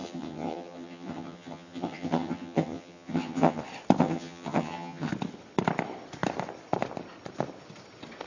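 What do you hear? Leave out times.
A horse's hoofbeats on sand arena footing.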